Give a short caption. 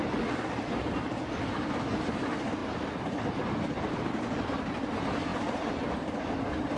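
Long intermodal freight train of spine cars carrying highway trailers rolling past close by. Its steel wheels on the rails make a steady, loud din with a steady low hum in it.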